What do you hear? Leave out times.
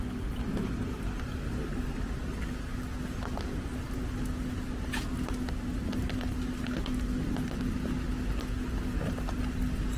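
Light rain pattering and dripping over a steady low hum.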